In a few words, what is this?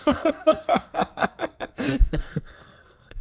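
laughter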